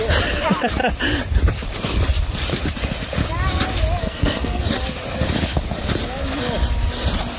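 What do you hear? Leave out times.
Boots crunching in snow at a walking pace while a chain of plastic sleds is towed by rope, the sleds scraping and bumping over the packed snow.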